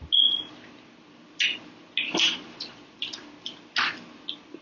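Close-up eating sounds of seafood: a brief squeaky suck, then a series of short wet smacks and sharp clicks of crab shell being handled.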